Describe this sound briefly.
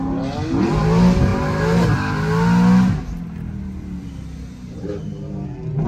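Supercharged, straight-piped BMW M3 E90 V8 heard from inside the cabin, revving up and falling back again and again through the gears, its pitch rising and dropping with each pull.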